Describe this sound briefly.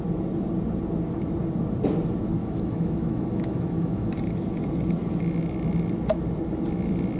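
A steady low mechanical hum with a constant pitched drone, broken by a few sharp faint clicks.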